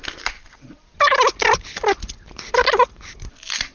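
A kitchen knife slicing pieces off a peeled raw green mango, with short crisp cuts. Three short wavering pitched calls stand out louder, about a second in, just after, and near three seconds in.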